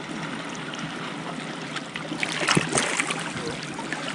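Shallow seawater trickling and lapping among shoreline rocks, with a few brief sharp sounds about two and a half seconds in.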